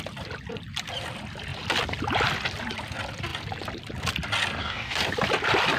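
Water splashing and dripping as a fishing net is hauled by hand over the side of a small outrigger boat, with a few sharp knocks against the hull.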